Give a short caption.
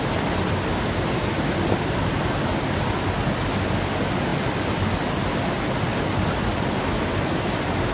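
Creek water pouring over a low concrete weir and churning in the pool below: a steady, unbroken rush.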